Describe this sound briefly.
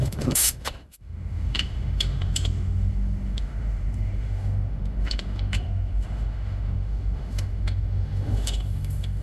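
Small metal clinks and scrapes of hand tools and brake-pad parts being worked at a motorcycle's Brembo front brake caliper.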